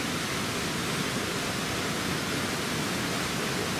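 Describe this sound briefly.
Cauldron Force waterfall on Walden Beck, a steady, unbroken rush of falling water.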